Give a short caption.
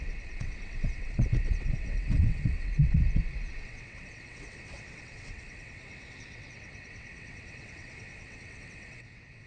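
A steady high chirring chorus of night insects.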